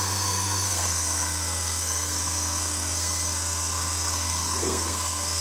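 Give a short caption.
Small variable-speed bench polisher's electric motor running steadily.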